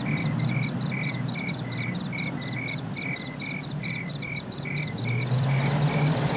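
Crickets chirping steadily, about two to three chirps a second, with a faint low hum underneath.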